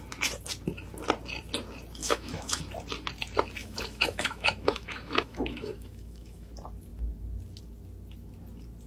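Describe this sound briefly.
Close-miked eating sounds of glazed roast chicken being bitten and chewed, with dense crisp crunches and mouth clicks.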